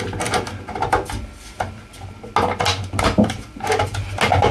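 Irregular plastic clicks and light knocks as a 3D-printed plastic nut is threaded by hand onto the plastic rainwater collector fitting, the parts tapping against the sheet-metal downpipe.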